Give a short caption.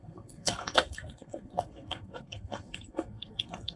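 Close-miked chewing of soft durian flesh: many short mouth clicks and smacks.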